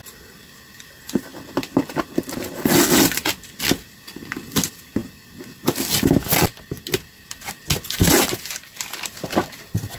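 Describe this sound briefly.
A taped cardboard box being pulled open by force.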